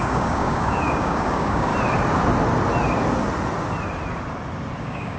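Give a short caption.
Garden ambience.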